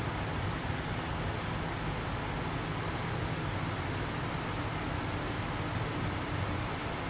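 Steady industrial plant background noise: a continuous low machinery hum with an even hiss over it.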